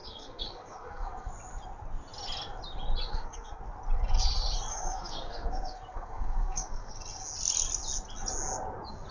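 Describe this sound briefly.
Several wild birds chirping and calling, many short high calls overlapping throughout, over a low rumble.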